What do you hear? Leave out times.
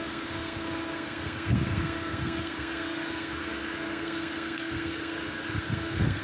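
Small mains-powered axial cooling fan running with a steady hum, with light knocks and clicks from wires and pliers being handled.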